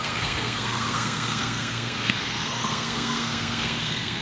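Team Losi Mini-T 1/18-scale electric RC trucks racing on a dirt track: a steady mix of small electric motors whining and tyres skittering on dirt, with faint rising and falling motor pitch as they accelerate and brake, over a steady low hum.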